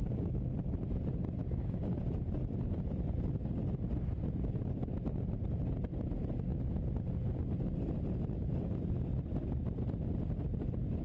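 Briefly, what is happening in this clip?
Indian motorcycle's V-twin engine running steadily at highway cruising speed, mixed with wind rushing over the microphone.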